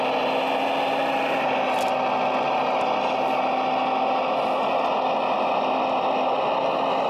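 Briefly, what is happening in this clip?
Radio-controlled Liebherr R970 SME model excavator running: a steady mechanical whine with several held tones that waver slightly as the machine moves.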